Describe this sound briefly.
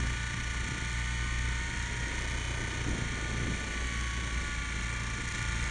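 Radio-controlled model helicopter heard from a camera mounted on the machine itself: a steady high whine from its motor and drive, the pitch wavering slightly as the rotor speed changes, over a low rumble of rotor wash on the microphone.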